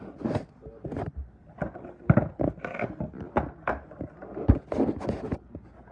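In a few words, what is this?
toy car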